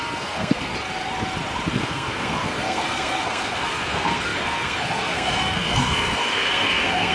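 Emergency-vehicle siren in a fast yelp, short rising sweeps repeating two to three times a second, over the rumble of passing road traffic including a truck. A steady high tone joins in the second half.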